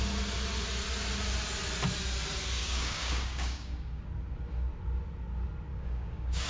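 Steady low machine hum under a loud rushing hiss. The hiss cuts off sharply about three seconds in and starts again near the end, with a single click between.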